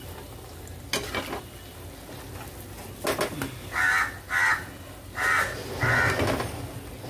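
Oil sizzling around shakarpara frying in a kadai while the pieces are scooped out with a metal slotted spoon, which clicks sharply against the pan about one and three seconds in. A bird calls four times in quick succession past the middle.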